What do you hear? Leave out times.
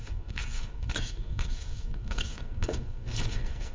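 A deck of large, matte-finish oracle cards being shuffled by hand.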